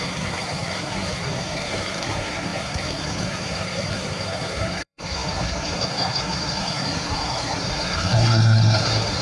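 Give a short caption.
Fiat 640 tractor's diesel engine running steadily under load, driving a threshing machine through its PTO shaft, with the thresher churning along.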